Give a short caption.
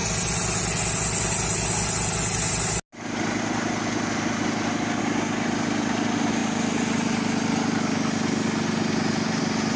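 Mahindra 475 DI tractor's four-cylinder diesel engine running steadily, driving a trailer-mounted, belt-driven air compressor.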